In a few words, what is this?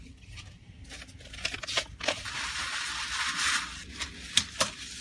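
packaging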